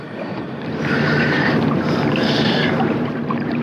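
Water rushing and lapping along the hull of a fishing kayak under way, swelling and easing unevenly, with a faint low hum underneath.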